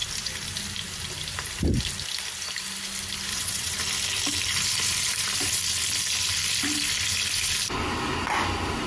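Chicken frying in hot oil in a pan: a steady sizzle and crackle that grows louder over a few seconds. One low thump comes about one and a half seconds in, and near the end the sound changes abruptly, with a short knock.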